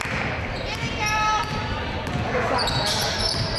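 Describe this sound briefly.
A basketball being dribbled on a hardwood gym floor, with the voices of players, coaches and spectators echoing through the large gymnasium.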